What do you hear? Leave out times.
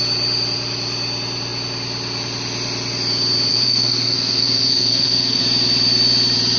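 Rebuilt Doosan DL06KB six-cylinder diesel engine running steadily with its valve cover off, the valve gear exposed, under a high steady whine.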